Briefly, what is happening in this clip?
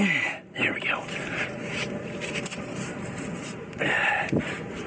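A man's short grunts and exclamations of effort as he climbs, each falling in pitch, over continuous rushing and rubbing noise on a body-worn camera's microphone.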